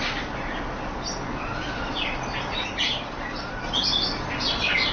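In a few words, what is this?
songbird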